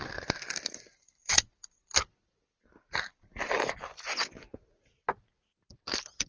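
Sugarcane being bitten and its rind torn off with the teeth: irregular crunching and sharp cracking of the fibrous stalk, with short gaps between bites.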